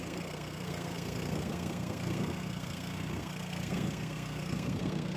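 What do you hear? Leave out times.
Small wooden motorboat's engine running steadily under way.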